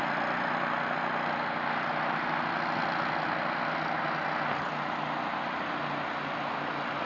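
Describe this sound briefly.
Engine of a six-wheeled Argo amphibious ATV running steadily as the vehicle drives off the mud and out into the lake.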